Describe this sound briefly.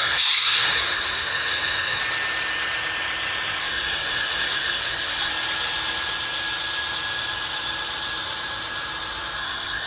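Model freight train rolling past, a steady running noise with a constant whine.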